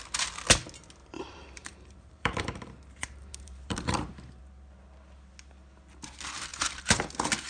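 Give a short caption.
Slabs of hardened sesame brittle (til chikki) snapped and broken apart by hand.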